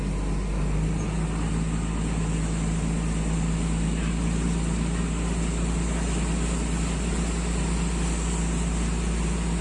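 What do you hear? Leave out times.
Boat engine running steadily: a constant low hum over a rushing noise.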